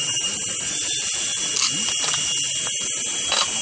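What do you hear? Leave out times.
A loud, steady, high-pitched drone of rainforest insects.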